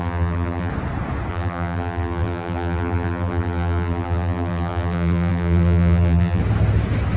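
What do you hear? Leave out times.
City street traffic: a steady wash of cars passing.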